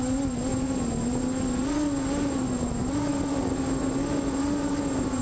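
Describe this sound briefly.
A 300mm FPV racing quadcopter's brushless motors and propellers whining, heard from its onboard camera; the pitch wavers constantly with throttle changes.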